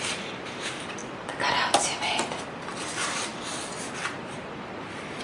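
Soft rustling and sliding of a cut construction-paper leaf stencil being picked up and laid onto watercolour paper, with a sharp tap about two seconds in. Soft whispering is mixed in.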